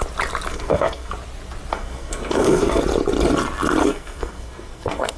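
A person slurping spicy seafood jjamppong broth straight from the rim of a glass baking dish. The longest slurp comes about two and a half seconds in, with short wet clicks around it.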